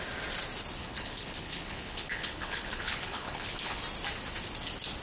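Scattered light clicks and rustles from small objects being handled by hand, irregular and mostly high-pitched.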